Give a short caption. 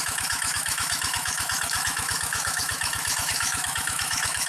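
Single-cylinder diesel engine of a two-wheel hand tractor running steadily with a rapid, even chugging beat while its cage wheels pull through a flooded rice paddy.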